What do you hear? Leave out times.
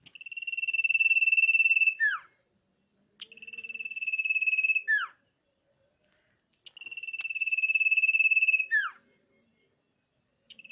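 Common iora (cipoh) singing.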